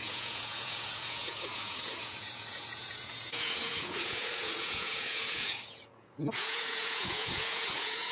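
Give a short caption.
Cordless drill spinning a wire cup brush against a copper sheet, scrubbing the surface clean for brazing or welding.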